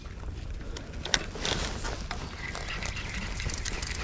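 Wind rumbling on the microphone, with a few light clicks from handling the spinning rod and reel about a second in, and a faint steady high whine coming in past the halfway mark.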